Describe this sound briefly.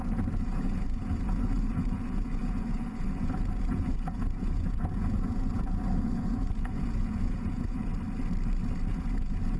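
Steady low rumble of wind buffeting the microphone of a bike-mounted camera, mixed with the mountain bike's knobby tyres rolling over snow, during a fast descent.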